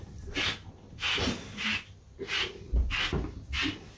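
Salt shaken from a shaker, a short hissing shake about every half second.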